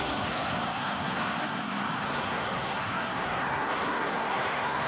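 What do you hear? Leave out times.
BR Standard Class 5 4-6-0 steam locomotive No. 73129 drifting slowly into a platform with a steady hiss of steam.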